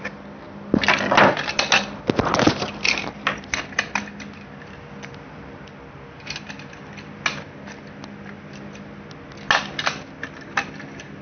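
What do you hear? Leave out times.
Hands opening the toy engine's packaging: irregular clicks, knocks and crinkling.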